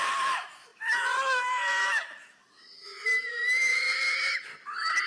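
Hog call: a man imitating a pig's squeal through cupped hands, four long high squeals with short gaps between them, the last running on near the end.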